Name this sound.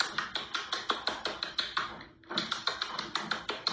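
eating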